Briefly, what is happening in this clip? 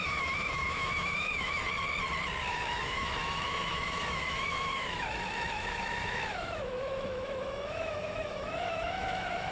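RC4WD Bully 2 rock crawler's electric motor and geartrain whining as it is driven.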